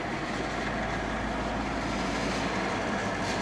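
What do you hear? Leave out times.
General Motors-built class 664 diesel-electric locomotive passing close by.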